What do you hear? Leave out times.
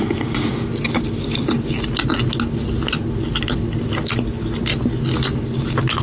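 Close-miked chewing with many irregular wet mouth clicks and smacks.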